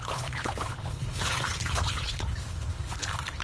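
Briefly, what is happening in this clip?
Muddy water sloshing and trickling in a shallow dug channel as it is worked by hand and foot.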